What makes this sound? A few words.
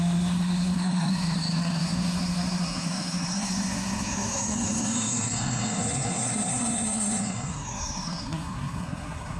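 diesel truck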